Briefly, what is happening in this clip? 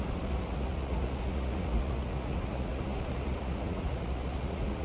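Steady rushing noise with no distinct events, unchanged throughout.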